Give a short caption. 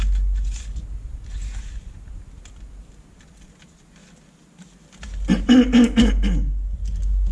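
Handling noises from fitting an LED backlight strip into the metal edge of an LCD panel and laying out its wires: scattered light clicks and taps.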